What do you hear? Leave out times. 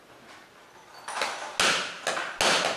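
Small hammer tapping a pin punch to drive a pin out of a Walther PPQ M2 pistol resting on a wooden block: about a dozen sharp metallic taps, each with a short ring, in uneven groups. The pins sit tight in a new pistol, so it takes repeated blows.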